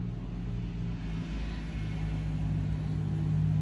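A steady low mechanical hum with a low rumble under it, like a motor running.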